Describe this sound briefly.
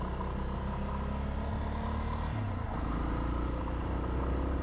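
Yamaha Serow trail bike's single-cylinder four-stroke engine running at low road speed.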